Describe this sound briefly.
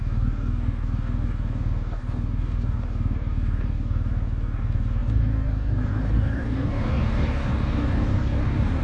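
Motorcycle engine idling.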